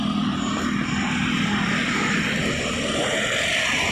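Steady drone of a motor vehicle, with an even low hum and a hiss above it.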